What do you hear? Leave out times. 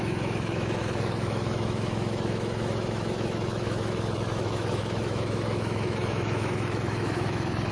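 Small engine running steadily under load, driving a mini rice mill that is milling paddy straight into rice and bran.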